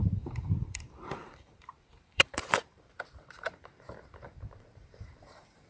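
Hands handling a robotic lawnmower's plastic spiked drive wheel and wheel housing: scattered small clicks and crunchy rustles, with a few sharper clicks about two and a half seconds in. A low rumble fills the first second.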